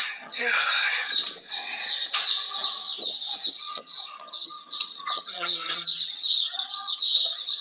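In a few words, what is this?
bird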